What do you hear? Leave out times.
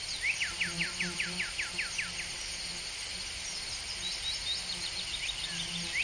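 Background nature sounds.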